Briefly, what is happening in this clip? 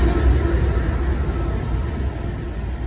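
Diesel-electric freight locomotive rumbling past close by, its engine and wheels fading steadily as it draws away.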